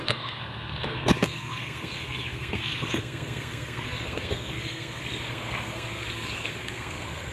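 Outdoor ambience: a steady low hum with faint bird chirps and a few sharp knocks, the loudest about a second in.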